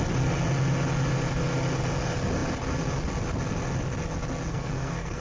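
Fishing boat's engine running steadily at speed while under way, with the rush of water and wind over it.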